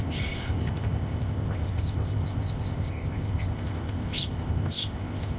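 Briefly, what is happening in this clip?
A bird chirping briefly a few times.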